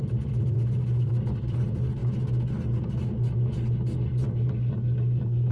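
Painting on a surface picked up and amplified: a steady low electrical hum under a noisy rasp, with a run of short, sharp brush strokes from about halfway in.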